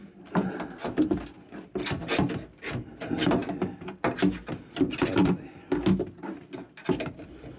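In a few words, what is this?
drain scraping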